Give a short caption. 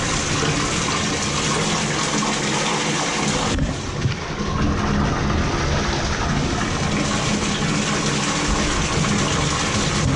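Water gushing at full line pressure out of an open shower valve body, with the cartridge removed, through a blow tube into a bathtub, flushing debris out of the supply lines.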